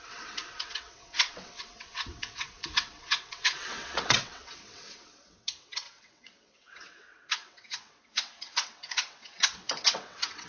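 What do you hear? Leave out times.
Rapid, irregular sharp clicks and taps of a small screwdriver working the screws of a plastic 2.5-inch drive caddy, with the caddy being handled.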